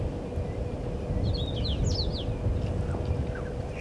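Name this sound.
bird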